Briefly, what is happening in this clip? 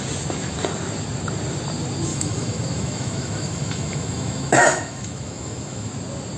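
Crickets chirping steadily.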